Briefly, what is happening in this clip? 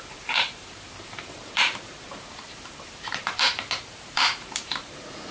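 Irregular sharp clicks and taps of hard plastic as a hand works a lever back into place on an electric scooter's handlebar.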